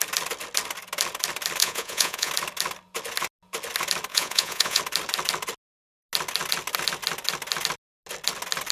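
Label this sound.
typewriter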